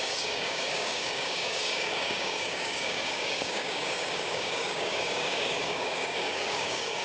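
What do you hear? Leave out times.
Gas torch flame hissing steadily as it heats a steel steering arm so it can be bent.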